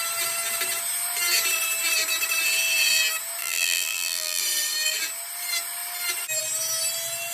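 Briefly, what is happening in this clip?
Makita 1/4-inch die grinder with a carbide burr spinning up and grinding into a VW transaxle's magnesium bellhousing, a steady high whine over the scraping of the cut.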